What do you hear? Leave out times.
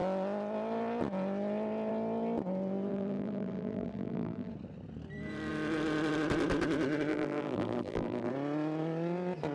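Rally cars driven hard on a gravel stage: the engines rev up and down through repeated gear changes.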